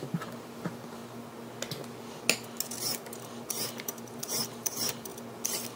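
Handheld vegetable peeler scraping down a raw carrot: faint, quick, crisp rasping strokes, about two a second, beginning a little over two seconds in.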